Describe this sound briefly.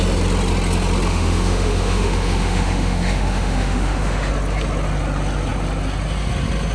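Heavy diesel engine of earthmoving machinery running steadily, its note rising and falling slowly at times as it works.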